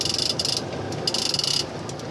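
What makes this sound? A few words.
boat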